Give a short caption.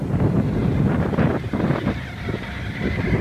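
Wind buffeting a camcorder microphone on a moving ski chairlift.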